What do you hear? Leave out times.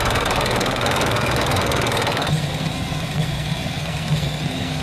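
Helicopter rotor and engine noise heard from inside the cabin with the side door open.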